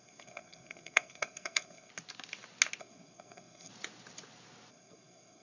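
Pet rat gnawing a hollow plastic Marshall Pop 'n Play ball-pit ball: an irregular run of sharp clicks and cracks of teeth on hard plastic, which stops about four seconds in.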